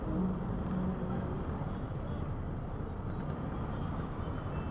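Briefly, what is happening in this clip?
Steady city road traffic: engines running and tyre noise, with vehicle horns tooting now and then.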